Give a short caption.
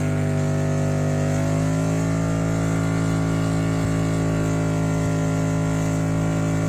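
A classic Chevrolet pickup's engine held at high revs through a long burnout, the rear tyre spinning on wet pavement.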